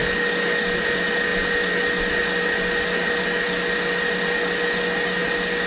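A steady electric motor whirring without a break, with a constant hum under an even hiss.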